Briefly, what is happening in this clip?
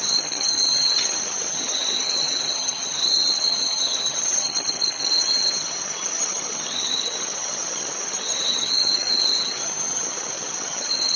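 Insect chorus: a steady high-pitched trill.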